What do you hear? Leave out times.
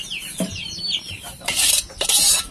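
Chicks peeping over and over, with a few knocks, one of them sharp.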